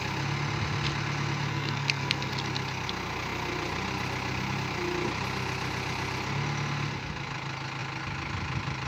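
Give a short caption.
Bobcat B900 backhoe loader's diesel engine running at a steady, low speed.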